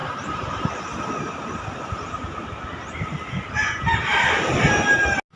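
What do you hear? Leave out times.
Small waves washing onto a sandy beach.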